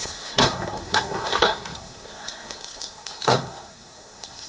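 About four short, sharp knocks and taps, a second or so apart with a longer gap before the last, from plastic toy pieces and their box being handled.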